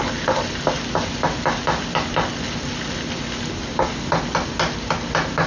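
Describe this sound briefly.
Onions and garlic being stirred in a pan as they fry.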